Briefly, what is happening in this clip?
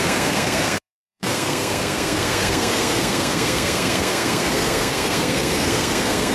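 Mountain stream and waterfalls in a rock gorge: a steady, dense rush of white water.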